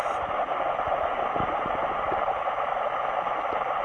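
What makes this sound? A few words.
underwater noise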